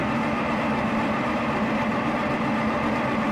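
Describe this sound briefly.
Cummins 855 inline-six marine diesel being cranked over on its starter at a steady speed without firing.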